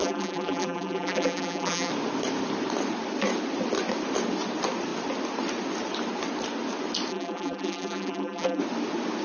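Fingers mixing and squeezing rice with chicken curry on a plate: soft wet squishes and scattered small clicks, with some chewing, over a steady hiss.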